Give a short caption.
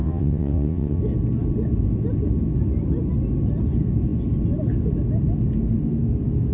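Steady roar of engine and airflow noise inside a jet airliner's cabin as it descends to land.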